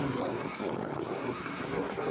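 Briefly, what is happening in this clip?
Wheel loader's diesel engine running under load and changing pitch as the machine pushes and carries sand.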